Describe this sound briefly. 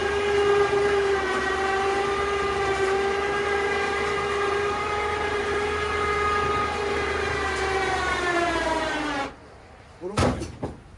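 Electric winch whining steadily as it pulls a lawn tractor up loading ramps into a van.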